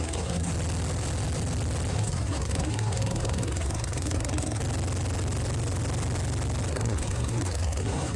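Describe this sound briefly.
Kawasaki Vulcan 1500's V-twin engine running steadily under way, a loud low drone, with a steady rush of wind noise over it.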